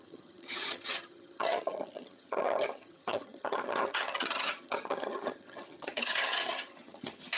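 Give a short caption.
Hands-on assembly work: irregular knocks of wooden parts and clinks of screws and small metal parts on a wooden tabletop, with several short bursts of a cordless drill-driver.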